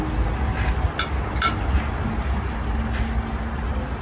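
Steady low outdoor rumble, with two quick clinks of a metal fork set down on a plate a little over a second in.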